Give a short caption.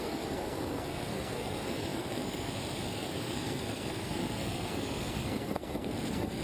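Steady rush of wind on the microphone of a camera mounted on an HM-1000 Balerit ultralight's wing in flight, blended with the aircraft's engine and propeller running.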